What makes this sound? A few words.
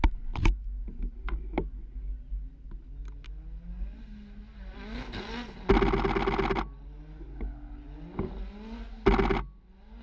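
drift car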